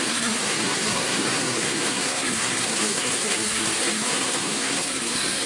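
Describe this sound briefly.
Fully automatic double-colour, double-embossing napkin-making machine running steadily: a continuous mechanical din with a steady low hum, unchanging throughout.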